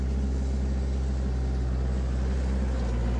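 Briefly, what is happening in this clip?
Kioti compact tractor's diesel engine running at a steady speed while it pulls a box blade over a gravel road.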